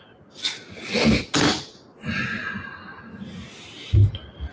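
Plastic shrink wrap on a cardboard trading-card box being cut and torn open with a small blade. Three sharp crinkling rips come first, then a softer scraping of the wrap for about two seconds, and a thump near the end.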